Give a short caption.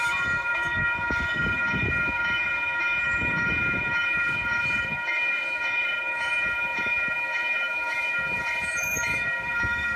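Railroad grade-crossing warning bell ringing steadily while the crossing gate arms lift.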